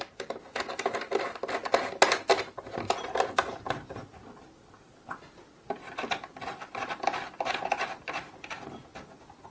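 Cooler mounting screws with black plastic sleeves being turned in by hand into an AM4 motherboard backplate: quick little clicks and scratches of plastic and metal. They come in two spells and thin out near the end.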